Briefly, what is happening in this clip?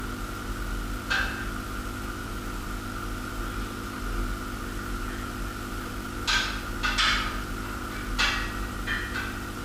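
Scattered light clinks and knocks of hand tools and steel parts being handled while a sawmill frame is bolted together, over a steady electrical hum and a faint steady tone.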